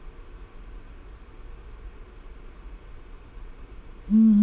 Blakiston's fish owl ... three birds present ... the calls are a duet ... male 1 3 ... female 2 4 ... or male 1 2 ... female 3 4 ... at 05:10 one bird flies off and the separate parts of the duet can be heard ... extremely cold and frequent snow showers ... Teling ProDAT 5 to Sony Minidisk ... just so fortunate to record any of this ...
26 February 2008, 18:30